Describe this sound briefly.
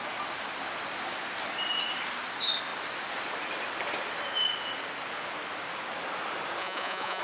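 Narrow-gauge electric railcar of Rome's Roma–Centocelle line approaching on curving track, its wheels squealing on the rails.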